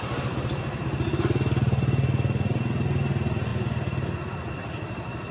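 A motor vehicle engine, likely a motorcycle, running past: its low pulsing hum swells about a second in and fades away after about four seconds.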